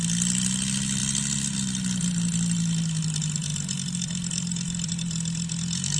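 Valach VM 250 five-cylinder four-stroke radial engine in a large model Fokker D.XXI, running steadily at low throttle while the plane taxis, then revving up near the end.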